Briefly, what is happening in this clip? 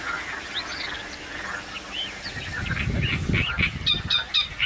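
Birds calling, many short chirps in quick succession.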